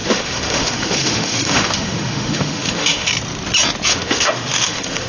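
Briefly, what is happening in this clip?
Bicycle ridden over rough, bumpy ground.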